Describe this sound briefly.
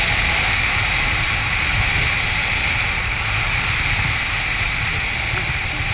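Wind noise from the airflow of a paraglider in flight rushing over an action camera's microphone: a steady low rumble with a hiss above it.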